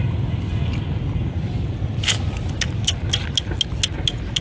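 Low rumble of a passing motor vehicle, easing off over the first couple of seconds. From about halfway, a run of light, irregular metallic clinks, about four a second, comes from a metal chain collar and chain lead as a tethered Rottweiler puppy jumps and pulls against it.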